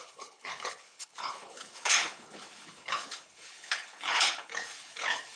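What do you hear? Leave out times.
Freshly weaned piglets squealing and grunting in their pen.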